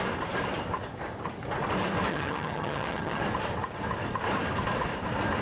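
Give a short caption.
Ruston Proctor steam excavator working: its steam engine and gearing run with hissing steam and a steady mechanical clatter as the dipper bucket is swung and lowered.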